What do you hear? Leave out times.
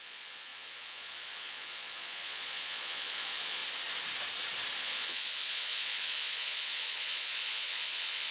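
Double-headed steam train starting away, with Somerset & Dorset 7F 2-8-0 No. 53809 at the camera.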